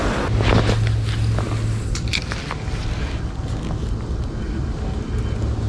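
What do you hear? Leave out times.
Spinning rod and reel handled while casting and retrieving a lure.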